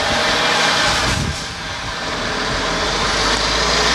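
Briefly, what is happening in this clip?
German two-tone emergency vehicle siren (Martinshorn) alternating steadily between a high and a low note.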